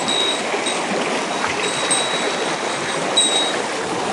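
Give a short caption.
Mountain stream water rushing steadily.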